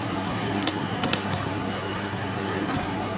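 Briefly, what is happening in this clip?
Steady hum of a professional kitchen's ventilation, with light clicks and scrapes of a knife spreading fresh goat cheese onto crisp toasted bread slices.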